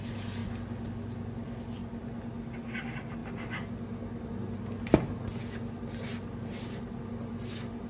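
Silicone spatula scraping and stirring stiff oatmeal cookie dough in a stainless steel mixing bowl: soft, irregular scraping and rustling strokes, with one sharp knock a little past halfway. A low steady hum runs underneath.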